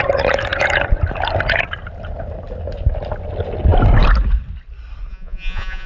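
Water rushing and gurgling around an underwater camera as a freediver ascends. About four seconds in there is a loud splash as the camera breaks the surface, and quieter water sounds follow at the surface.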